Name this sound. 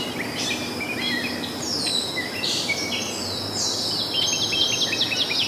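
birds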